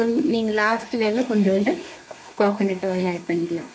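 A person's voice speaking in short phrases.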